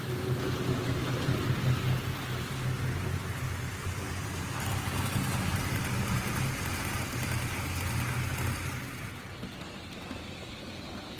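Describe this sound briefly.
O gauge model locomotives running on the track: a steady electric-motor hum with the noise of metal wheels rolling on the rails. It is louder for most of the stretch as trains pass close.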